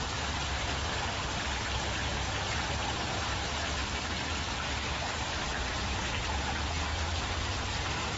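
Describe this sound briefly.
Small garden waterfall splashing and trickling steadily over rocks into a pond, with a steady low rumble underneath.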